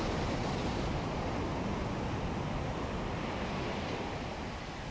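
Ocean surf on the beach, a broad steady rush that swells early and slowly eases off, with wind buffeting the microphone.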